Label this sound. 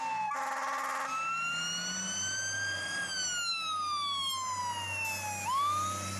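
fire engine siren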